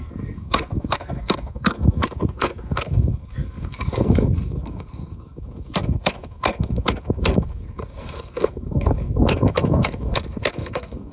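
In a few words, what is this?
tin can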